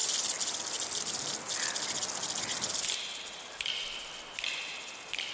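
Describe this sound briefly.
Insects chirring.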